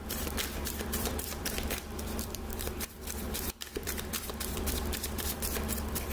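A deck of cards being shuffled by hand: a busy run of quick, sharp card clicks and flicks.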